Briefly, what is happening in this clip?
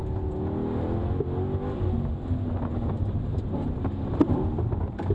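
Chevrolet Corvette's V8 heard from inside the cabin under hard driving, its note rising and falling again and again as the car accelerates and lifts, over a steady low drone. A few sharp knocks are heard along the way.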